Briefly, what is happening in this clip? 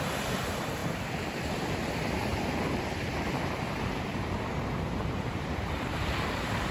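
Ocean surf breaking and washing up a sandy beach.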